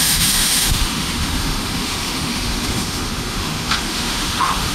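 Food sizzling on a hot grill: a steady faint hiss, brighter in the first second, with a few light crackles later on.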